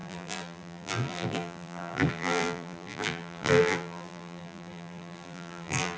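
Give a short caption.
Plastic LEGO pieces clicking and clattering as they are handled and pressed onto the model.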